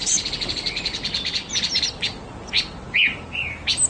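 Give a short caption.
Songbird singing: a busy run of sharp chirps, quick sweeping notes and fast trills.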